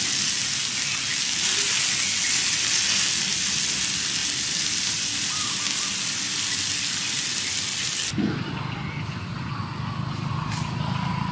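Beef steak sizzling on a hot cooking stone, a steady crackling hiss that cuts off suddenly about eight seconds in. Low rumbling outdoor ambience follows.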